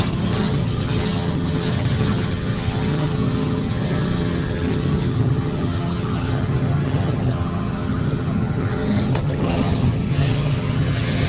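Chevrolet Camaro burnout car at full throttle with its rear tyres spinning. The revs jump up at the start and then hold high, the pitch wavering up and down, over a loud hiss of tyre spin.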